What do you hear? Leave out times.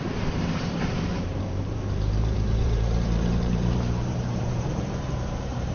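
Antique farm tractor engine running steadily.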